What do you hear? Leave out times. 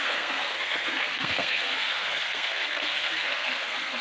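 Shallow rocky creek flowing with a steady rushing sound.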